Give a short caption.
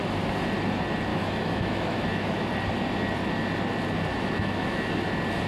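Steady low machine hum with a thin, even high whine above it, and a few soft knocks now and then.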